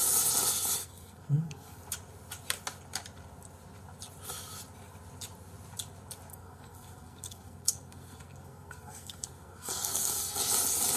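Noodles slurped from a bowl held to the mouth: one loud slurp at the start and a second near the end. In between, scattered light clicks of chopsticks against the bowl.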